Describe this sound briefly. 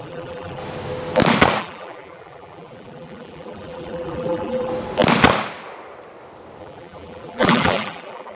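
SIG P320 M17 9mm pistol fired in slow, aimed single shots.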